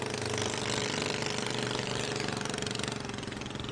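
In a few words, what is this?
motorcycle engine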